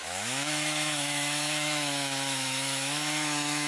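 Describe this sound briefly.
1987 Husqvarna 50 Special two-stroke chainsaw cutting through logs, running at high revs under load. Its engine pitch drops and climbs back several times, holding steady through the longer cuts.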